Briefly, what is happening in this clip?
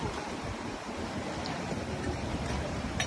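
Shallow river water flowing steadily, an even rushing noise.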